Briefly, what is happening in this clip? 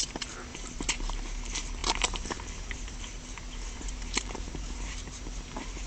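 Puppies suckling from their mother: faint, irregular wet clicks and smacks of nursing, over a steady low hum.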